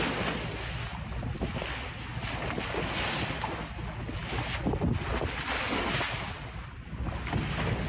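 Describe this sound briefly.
Wind buffeting the microphone over the rush of sea water along a moving boat's hull, surging in irregular gusts.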